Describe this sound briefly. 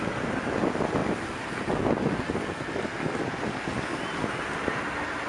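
A military convoy of Humvees and cargo trucks driving past, a steady mix of engines and tyre noise that swells several times as vehicles pass close by.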